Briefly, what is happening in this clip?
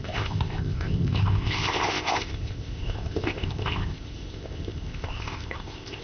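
Water sloshing and trickling off a wet mesh ring net trap (china duar) as it is hauled up out of shallow floodwater.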